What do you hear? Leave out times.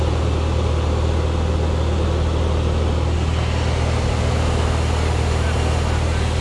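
Steady drone of a Cessna 180's six-cylinder piston engine and propeller in cruise flight, heard from inside the cabin as a deep, even hum with airflow hiss over it.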